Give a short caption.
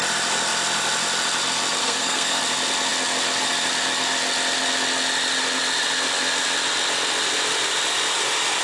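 Festool Trion jigsaw with a bi-metal blade running steadily as it cuts through a wooden drawer front, with a Festool CT33 dust extractor running alongside it, switched on by the saw's trigger.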